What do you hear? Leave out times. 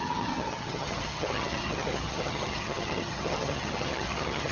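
Freight train behind a WAG-9 electric locomotive passing at speed.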